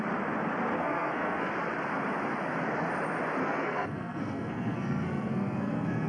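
A steady rushing rumble with no clear tones, the kind of noise a train or traffic makes. About three and a half seconds in it cuts abruptly to a duller, deeper rumble.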